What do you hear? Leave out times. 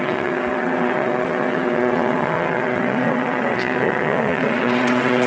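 A steady mechanical drone holding several fixed pitches, over a background murmur with faint distant voices.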